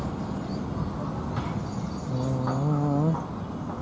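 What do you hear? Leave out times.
Steady high insect buzzing in open-air ambience.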